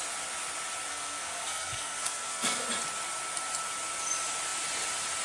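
Steady hiss of background noise with a faint, thin, steady tone running through it and a few faint ticks.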